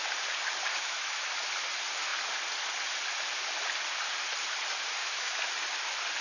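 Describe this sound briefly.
Small rocky stream running over boulders and through little cascades: a steady, even rush of water.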